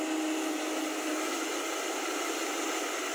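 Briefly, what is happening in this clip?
JCB crawler excavator's diesel engine and hydraulics running steadily as it digs and loads soil, a thin, steady hum that shifts a little in pitch now and then.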